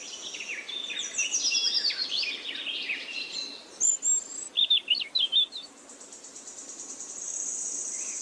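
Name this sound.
birds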